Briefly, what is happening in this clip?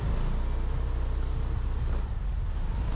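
Motorcycle riding slowly, its engine and the ride making a steady, heavy low rumble.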